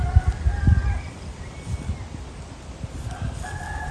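A rooster crowing faintly, with wind rumbling on the microphone during the first second.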